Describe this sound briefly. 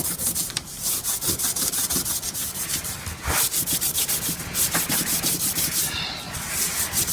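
Thin aluminium panel being scuffed by hand with an abrasive pad, in fast back-and-forth scratching strokes that run in spells with short pauses between. This is surface prep ahead of priming.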